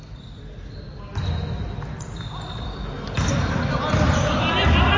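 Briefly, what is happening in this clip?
Basketball bouncing on a hardwood court with shoe squeaks and players' shouts echoing in a large sports hall.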